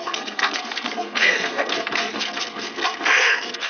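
A rubber plunger being pumped in a clogged toilet bowl, splashing and sloshing the water in short strokes, with a couple of bursts of laughter.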